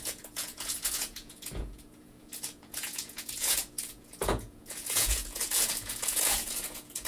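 Clear plastic wrapper of a trading-card pack crinkling and crackling in the hands as it is opened and the cards are slid out, in irregular bursts that are loudest after the middle.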